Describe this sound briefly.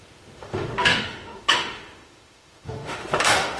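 Sharp clanks and pops from a Rumley OilPull tractor's engine as its flywheel is heaved over by hand for a cold start. They come in irregular groups of two to four and echo in the shed, with the engine not yet running on its own.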